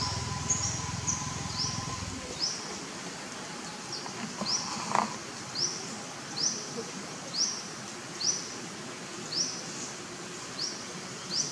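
A small animal calling with a high, short rising chirp, repeated over and over at a little more than once a second. A low rumble underneath cuts off suddenly about two and a half seconds in.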